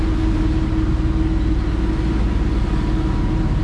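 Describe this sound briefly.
Sea Ray Sundancer 370 motor yacht's engines running steadily under way: a constant low drone with an even hum that does not change.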